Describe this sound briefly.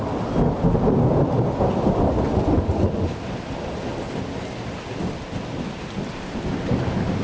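Heavy rain pouring onto wet pavement.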